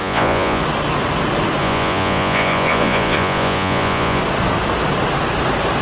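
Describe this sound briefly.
Milling machine running steadily.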